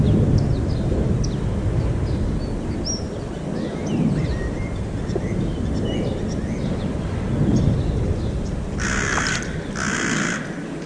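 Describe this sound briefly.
City park birds chirping all through.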